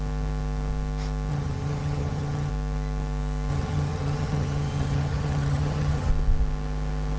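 Steady electrical mains hum, with a brief low thump about six seconds in.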